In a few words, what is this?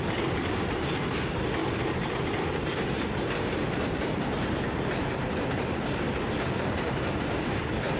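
subway train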